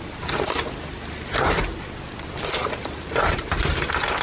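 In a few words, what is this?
slime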